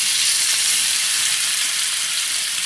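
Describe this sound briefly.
Marinated dried fish pieces shallow-frying in hot oil on a flat chapati tawa: a steady sizzle with small crackles.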